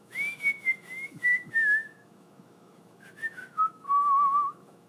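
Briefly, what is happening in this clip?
A person whistling through the lips, a wandering tune in three phrases with short pauses between; the first phrase starts high, sinks and climbs again.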